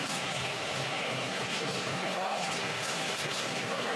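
Steady restaurant background noise: an even hum of room and ventilation noise, with a faint voice about two and a half seconds in and a few light clicks.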